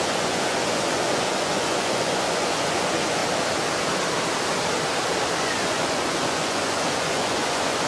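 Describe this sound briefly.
Steady rushing of creek water spilling over a low weir.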